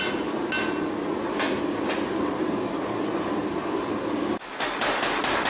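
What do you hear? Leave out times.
Hammer forging of a hot steel knife blade.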